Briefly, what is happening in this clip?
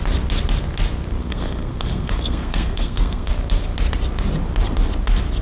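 Chalk writing on a chalkboard: faint, rapid taps and short scratches as characters are written.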